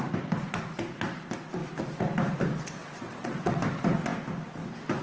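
Taped hands punching and slapping a large inflated exercise ball, a quick irregular run of sharp smacks, densest in the first couple of seconds and sparser after.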